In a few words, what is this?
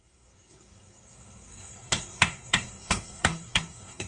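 hand slap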